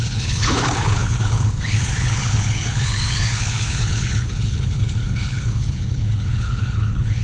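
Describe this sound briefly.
Brushless electric motor of a 1/8-scale RC short-course truck whining, the pitch rising and falling again and again as it speeds up and slows down, over a steady low rumble.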